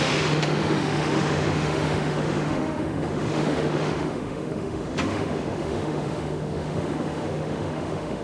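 Water rushing and splashing along the hull of a moving boat, with a faint steady engine hum underneath that fades out near the end. The rush gradually eases, and a single sharp click comes about four and a half seconds in.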